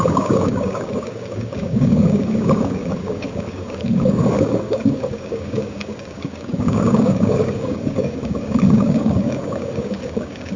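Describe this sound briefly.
Scuba diver breathing through a regulator underwater.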